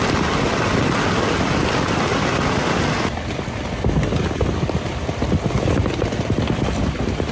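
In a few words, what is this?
rain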